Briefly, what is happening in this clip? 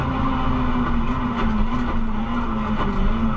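Rally car engine at racing speed, heard from inside the cockpit.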